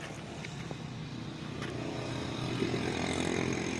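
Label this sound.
vehicle engine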